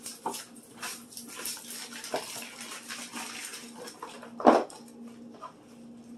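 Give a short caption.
Plastic and mesh produce bags crinkling as onions and potatoes are handled and set into plastic storage bins, with scattered light knocks of produce against the bins.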